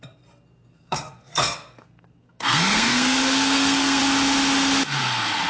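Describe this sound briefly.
Two short knocks.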